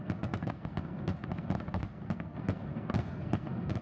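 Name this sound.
fireworks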